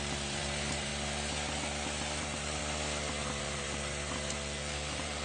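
Small gasoline engine of a mini reaper running at a steady speed, with a light mechanical clatter over the engine note.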